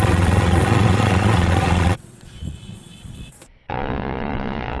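Motorcycle engine running steadily, cut off abruptly about two seconds in. After a quiet stretch, a loud harsh scream starts about four seconds in.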